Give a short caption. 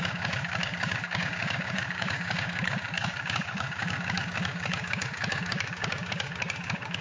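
2008 Big Bear Choppers Sled ProStreet's V-twin engine idling steadily, with an even, fast beat of firing pulses.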